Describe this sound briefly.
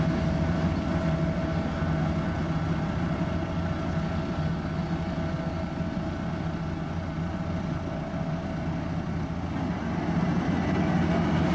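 Heavy diesel road-construction machinery running steadily with a low engine drone.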